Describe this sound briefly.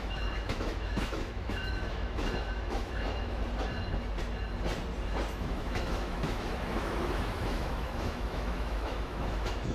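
Amtrak Pacific Surfliner passenger train, led by a diesel locomotive, rolling slowly in along the platform. A heavy low rumble runs throughout.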